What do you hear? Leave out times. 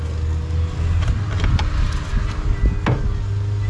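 A few sharp metal clicks and knocks as a screwdriver or pry bar is worked into place against a stuck oil filter.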